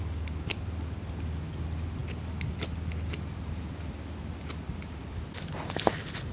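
Dry twigs and coconut husk fibre handled and laid between stones for a cooking fire: separate sharp snaps and clicks, turning into denser crackling and rustling near the end.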